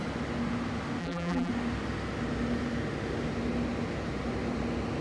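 Steady machine hum with a low rumble, and a low droning tone that pulses on and off about once a second.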